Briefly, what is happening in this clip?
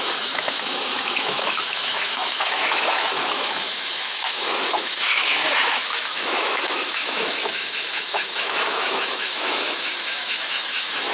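Steady high-pitched chorus of insects buzzing without a break. A few sharp clicks, loudest of all, stand out over it now and then.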